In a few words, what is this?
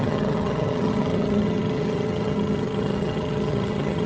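outboard motor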